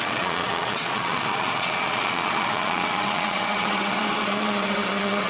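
Diesel engines of Hitachi hydraulic excavators running steadily under working load, with a constant whine over the engine noise. A deeper steady note joins about three seconds in.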